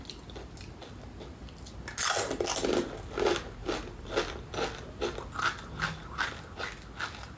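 A crisp panipuri shell, filled with spicy water, crunching loudly as it is bitten whole about two seconds in, followed by wet chewing crunches about two a second.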